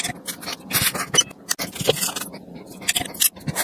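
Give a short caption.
Irregular small clicks, taps and scrapes of hands working fiber-prep tools: a pump dispenser pressed and a fiber cleaver's clamps and lid clicked.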